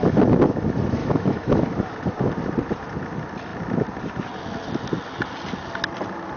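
Gusty wind buffeting the microphone, an uneven rumbling roar that is loudest in the first second and then keeps surging irregularly.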